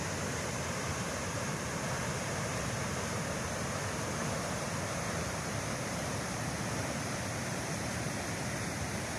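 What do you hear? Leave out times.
White water rushing through the open sluice gates of a river weir, a steady, unbroken rush.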